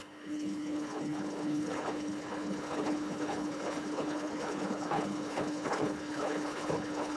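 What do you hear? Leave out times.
Samsung Ecobubble WF1804WPU washing machine tumbling its load in the main wash. A single click comes first.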